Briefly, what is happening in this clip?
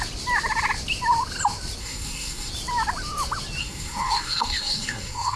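Young Royal Palm and Broad Breasted White turkeys calling while foraging.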